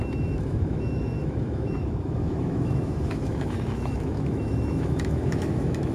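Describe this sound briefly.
Mini Merlo telehandler's diesel engine running under load while its reversing alarm sounds a run of short, evenly spaced beeps. It is backing away to pull a stuck PTO shaft apart on a ratchet strap.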